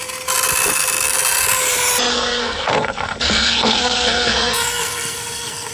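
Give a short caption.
Axial SCX24 Jeep JL micro RC crawler: its small electric motor whines steadily under scraping and rustling noise.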